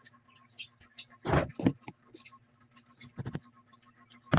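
Eating sounds: chewing and mouth noises, with a few light clicks, then ceramic dishes clinking as a bowl is tipped out over a plate near the end.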